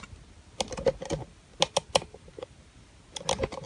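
Dry grass and leaves crackling and snapping in three short bursts, as someone moves through dense overgrown vegetation.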